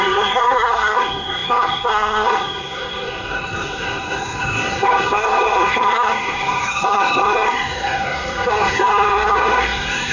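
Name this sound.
car horn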